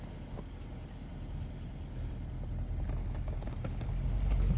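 Range Rover Sport's engine running low and steady as the SUV creeps forward onto a rocky gravel climb, getting louder from about one and a half seconds in. A few faint crackles of stones under the tyres.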